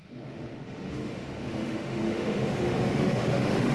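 Garbage truck engine heard through an open window, growing steadily louder.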